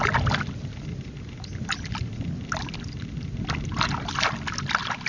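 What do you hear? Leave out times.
Water splashing and sloshing in several irregular bursts as hands wash a duck egg in shallow water, over a steady low background rumble.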